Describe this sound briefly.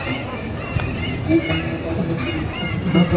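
A string of short, high, squeaky animal calls.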